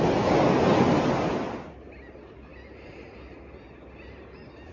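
Open-sea waves rushing and splashing with wind, then an abrupt cut about two seconds in to faint, calm-water ambience.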